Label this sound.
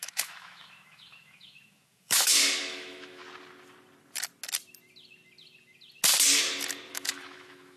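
gunshot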